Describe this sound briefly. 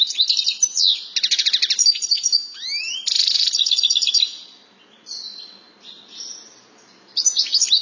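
European goldfinch singing.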